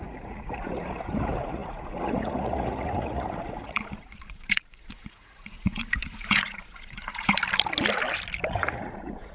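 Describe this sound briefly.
Water sloshing and gurgling around a camera in its waterproof housing as a swimmer moves it under and at the surface, with sharp clicks and splashes.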